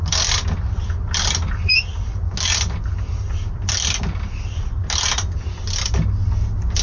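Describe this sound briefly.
Hand socket ratchet clicking on each back-swing as the crank bolt of a mountain bike crankset is run down.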